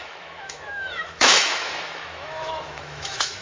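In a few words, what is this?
gun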